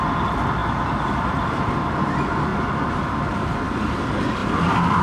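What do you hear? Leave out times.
HO-scale model trains running on a layout: a steady mechanical hum and rumble.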